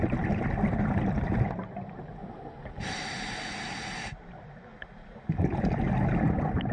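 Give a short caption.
A scuba diver breathing underwater.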